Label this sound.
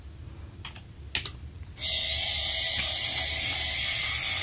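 gear motor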